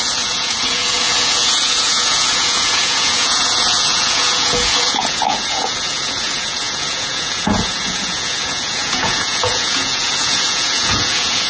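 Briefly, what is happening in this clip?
Sliced garlic sizzling steadily in hot oil in a frying pan, with a few sharp ticks as it is stirred. Before the sizzling starts there is a quick run of clicks and a few knocks, as the garlic is spooned out of its jar into the pan.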